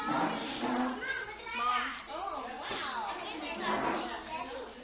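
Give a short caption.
Several young children talking and calling out over one another in high voices.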